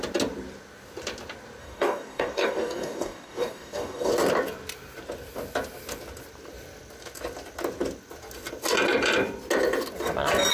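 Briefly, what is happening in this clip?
Steel roller chain rattling and clattering over the sprockets of a Case Ingersoll snowblower's jackshaft and auger drive as it is handled and fitted, while the sprockets are lined up. The rattling comes in irregular bouts.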